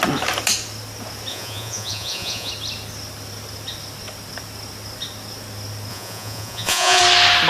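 Benjamin Bulldog M257 .257-calibre PCP air rifle firing once near the end: a single sharp crack with a short fading tail. A few clicks at the start from handling the rifle. Insects buzz steadily throughout, and a bird chirps a quick falling series about two seconds in.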